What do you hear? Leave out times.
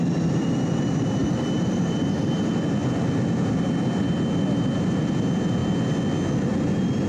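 Cabin noise of a McDonnell Douglas MD-88 heard from a rear window seat near its tail-mounted Pratt & Whitney JT8D turbofans: a loud, steady engine drone with a low hum and a rhythmic low pulsing.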